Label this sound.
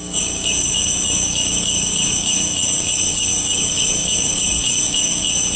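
sleigh bells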